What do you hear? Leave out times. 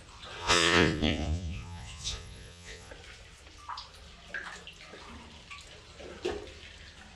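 Water sloshing and splashing as a person wades through a flooded mine tunnel.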